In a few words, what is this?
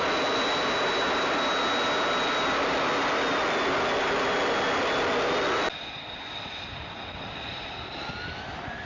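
jet engine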